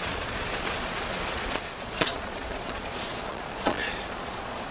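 Two short, sharp metal clicks from tools and a bolt as an engine mount bolt goes in under the car, about two and four seconds in, over a steady hiss.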